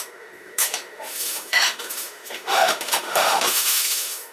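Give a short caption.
Kitchen storage canisters and their lids being handled and set down: many sharp clinks and knocks in irregular succession.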